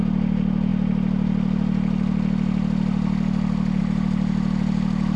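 Chinese mini excavator's engine running steadily with an even pulse, close to the hydraulic control valve block.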